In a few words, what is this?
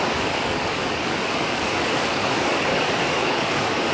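rain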